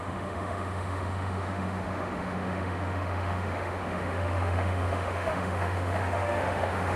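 Rice combine harvester running as it cuts ripe rice: a steady low engine hum under a broad rush of machinery noise, growing louder about halfway through as the machine comes closer.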